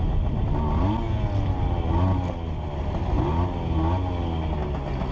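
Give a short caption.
Simson S50 B2 moped's 50 cc single-cylinder two-stroke engine, its revs falling and rising in several sweeps as the bike slows down.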